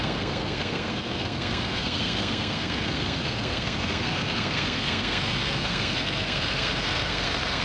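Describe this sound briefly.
Steady rush of wind and road noise from a BMW R1250 GS Adventure motorcycle ridden at road speed, with its boxer-twin engine running underneath.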